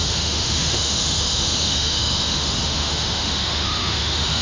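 Steady high-pitched insect chorus, crickets or cicadas, over a low rumble.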